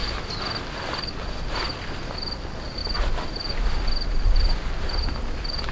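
A cricket chirping steadily in short, high, pulsed chirps, nearly two a second. Faint rustles from handling gear, and a low rumble swelling about two-thirds of the way through.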